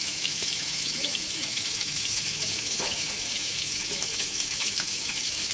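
Fish pieces, rubbed with turmeric and salt, frying in hot oil in a small pan over a wood fire: a steady sizzling hiss with fine crackles.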